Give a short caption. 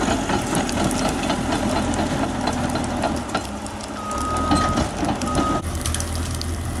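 Diesel engine of a crawler bulldozer working, its low hum rising and falling with load, with clanking and knocking from the tracks and blade as it pushes through brush.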